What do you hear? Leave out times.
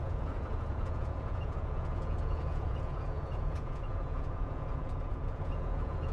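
Semi truck's diesel engine droning steadily at highway speed, with road noise.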